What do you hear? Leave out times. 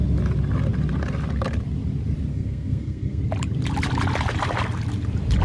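Water in a tub running and trickling as a muddy plastic toy animal is rinsed in it, with a steady low rush.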